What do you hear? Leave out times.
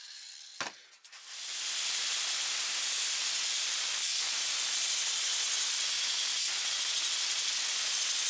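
Angle grinder grinding the steel of a hammer head, a loud steady high hiss.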